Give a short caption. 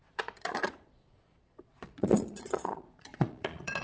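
Hammer taps on a thin metal car trim strip laid on a steel vise plate, heard as sharp ringing metallic clinks.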